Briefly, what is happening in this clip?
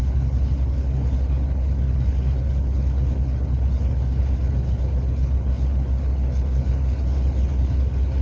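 Semi-truck's diesel engine and road noise heard from inside the cab while cruising on the highway: a steady, deep drone.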